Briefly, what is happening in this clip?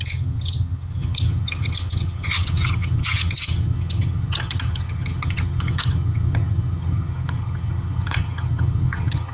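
Metallic anti-static foil bag being cut and opened by hand: scattered clicks and rustles.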